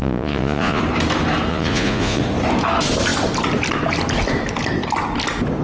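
English bulldog panting with its mouth open, among scattered short clicks and knocks.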